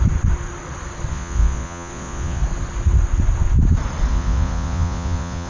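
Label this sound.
road traffic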